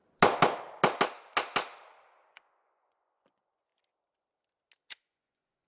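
Kahr CM9 9mm pistol fired in three double taps, six shots in all, the two shots of each pair about a fifth of a second apart, each report echoing briefly. A short sharp click comes about five seconds in.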